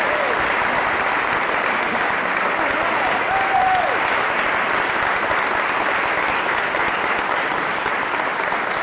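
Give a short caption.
Concert audience applauding after a piece ends.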